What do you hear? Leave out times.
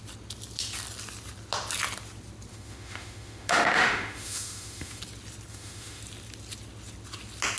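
Hands kneading and squeezing glossy slime mixed with glitter and foam beads, making scattered sticky pops, clicks and crackles, with quiet stretches in between.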